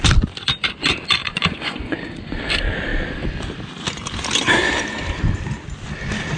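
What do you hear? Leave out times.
Water splashing and sloshing as a beaver caught in a body-grip (Conibear-type) trap is hauled and handled in shallow creek water, with rustling rain gear. Many sharp clicks and knocks from the metal trap and gear throughout.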